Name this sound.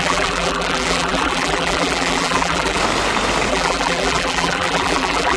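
noise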